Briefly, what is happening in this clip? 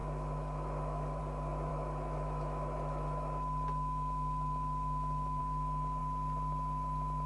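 A steady test tone from the Harrier CBX CB radio's receiver, demodulated from a weak test signal.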